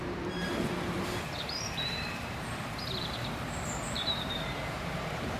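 Steady ambient noise with a low hum that stops about a second in, and several short bird chirps in the middle.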